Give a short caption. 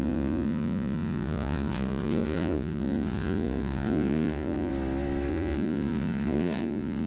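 Motocross dirt bike engine heard from on board the bike.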